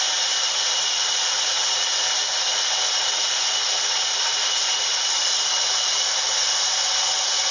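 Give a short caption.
Sawmill band saw running and ripping wooden planks fed along its table, a loud, steady, high-pitched whine and hiss that does not let up.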